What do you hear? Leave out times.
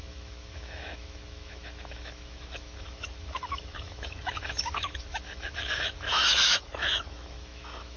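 Barn owls calling during mating.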